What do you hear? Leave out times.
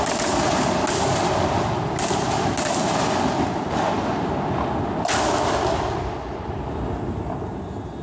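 Aerial firework shells bursting overhead.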